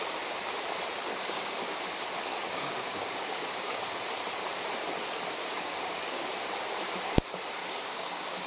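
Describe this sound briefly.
Steady rush of a waterfall stream.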